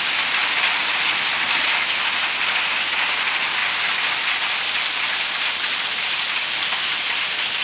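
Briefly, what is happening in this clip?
Hail mixed with heavy rain pelting down on a paved road and grass: a loud, steady hiss of countless small impacts that does not let up.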